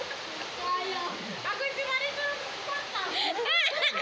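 A group of children and adults talking and calling out over a steady rushing hiss, with a child's high-pitched voice rising shortly before the end.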